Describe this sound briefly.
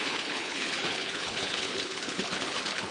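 Model goods train of wagons hauled by a Bachmann OO gauge Fowler 3F Jinty tank engine running past close by: a steady rushing rattle of small wheels on the track, with light clicks.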